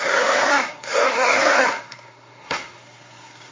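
Hand-held stick blender running in two short bursts, each under a second, as it mashes thick haleem in a metal pot, followed by two sharp knocks.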